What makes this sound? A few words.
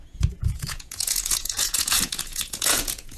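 card pack wrapper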